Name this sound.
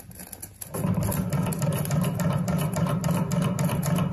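Stirling engine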